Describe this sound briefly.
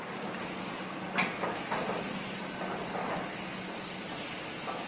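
Heavy construction machinery, a piling rig drilling for the seawall, running with a steady hum.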